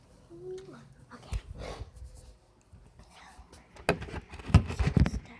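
A dog right next to the phone's microphone, with a short rising whimper about half a second in, and loud knocks and rubbing from the phone being handled, loudest between about three and a half and five seconds in.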